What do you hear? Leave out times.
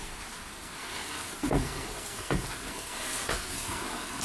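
Footsteps on the floor of a school bus.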